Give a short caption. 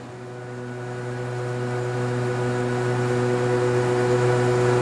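Helios Zeus CNC stone machining center engraving a marble slab: a steady motor hum of several held tones under a hiss.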